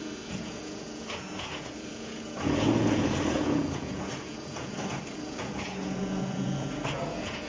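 Concrete block-making machine running with a steady mechanical hum. It grows louder for about a second around three seconds in, with a few short metallic knocks.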